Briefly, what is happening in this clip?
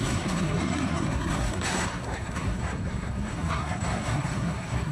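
Electric tram with a trolley pole passing close by, a low rumble of its wheels on the rails that builds to its loudest as it goes past.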